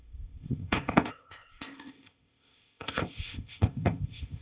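Small pieces of rusty sheet steel clinking with short, bright rings as they are handled and set down, several light strikes about a second in. Near the end comes a longer spell of scraping and knocking as a steel sheet is moved on the hard surface.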